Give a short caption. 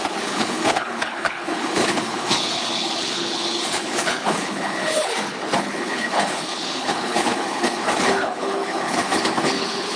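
Paper-converting plant machinery running.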